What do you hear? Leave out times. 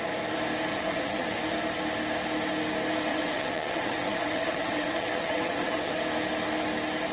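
Tetras ultralight aircraft's engine and propeller running at steady cruise power: a constant, even drone with no change in pitch, heard from a camera mounted outside on the airframe.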